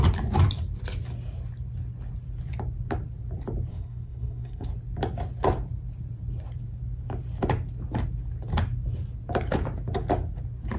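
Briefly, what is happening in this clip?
German shorthaired pointer chewing an air-dried, hair-on whole pig foot.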